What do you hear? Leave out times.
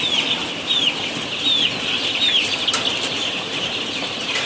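A large flock of caged pullets (young laying hens) calling all together: a dense, continuous chorus of short, high, falling peeps and chirps.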